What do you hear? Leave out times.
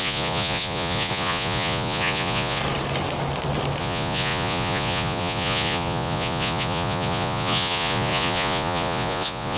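Small twig and kindling fire crackling, with the snaps and rustle of thin dry sticks being laid onto it by hand.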